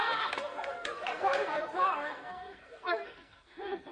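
A person's wordless moans and gasps, the pitch sliding up and down, trailing off briefly near the end before starting again.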